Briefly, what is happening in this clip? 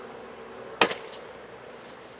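A hammer striking again and again at the mould around a freshly poured thermite weld on a steel rail, knocking off the sand mould and slag.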